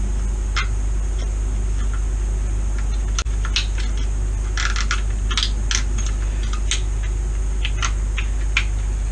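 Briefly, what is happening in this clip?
Small scattered clicks and taps of plastic and metal as the spring-loaded carbon brushes are pressed into the plastic motor casing of a Miele vacuum.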